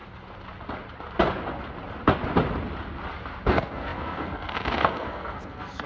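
Explosions going off in a large fire: about six sharp bangs and pops at irregular intervals over a rumbling background. The loudest come a little over two seconds in and just before four seconds in.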